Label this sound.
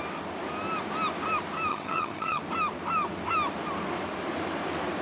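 gull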